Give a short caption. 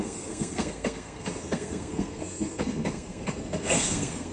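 Sleeper-class passenger coaches running past at speed, their wheels clattering with rapid clicks over the rail joints.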